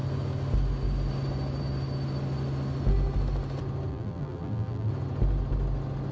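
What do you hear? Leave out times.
Steady drone of a news helicopter's engine and rotor heard from the cabin.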